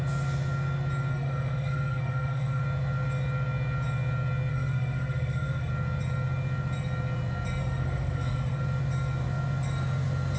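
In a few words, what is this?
diesel locomotive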